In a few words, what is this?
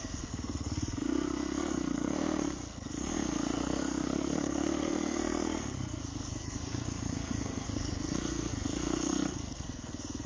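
dirt bike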